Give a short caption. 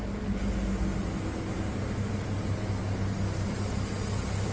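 Iveco Trakker AD410T50 tipper truck's straight-six diesel engine idling steadily.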